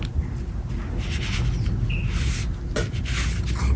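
A wide wash brush is swept across semi-sized Jen Ho paper in overlapping strokes, giving a few faint, soft brushing swishes.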